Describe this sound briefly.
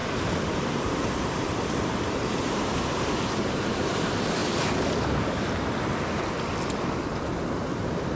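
Sea surf washing in over shoreline rocks.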